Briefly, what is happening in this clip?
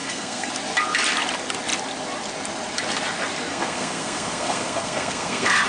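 Chicken pieces frying in a large steel wok, a steady sizzle, while metal spatulas scrape and clink against the pan as the chicken is stirred.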